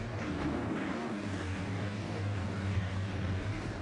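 A full gate of 250cc motocross bikes launching off the start together at full throttle, their engines merging into one loud, steady din.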